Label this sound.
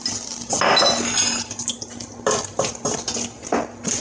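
cooking pan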